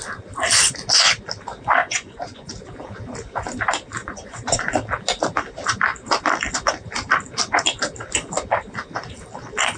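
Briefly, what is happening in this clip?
Close-miked ASMR eating sounds: a person chewing rice and a curried boiled egg, with many short, wet mouth clicks and smacks.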